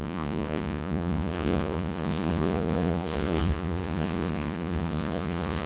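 River water rushing past a kayak, with wind rumbling on the camera's microphone. A faint wavering tone sounds briefly near the middle.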